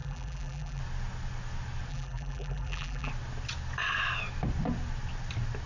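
A person swallowing gulps of a canned soft drink, then a short breathy exhale about three and a half seconds in and a low knock a second later, over a steady low hum.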